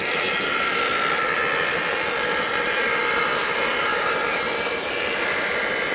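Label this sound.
jointer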